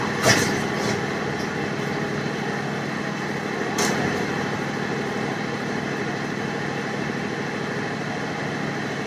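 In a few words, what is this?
kitchenware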